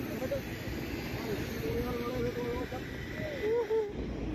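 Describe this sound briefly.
Wind buffeting the microphone in the rain on an airport apron, a steady low rumble with scattered voices of people walking nearby.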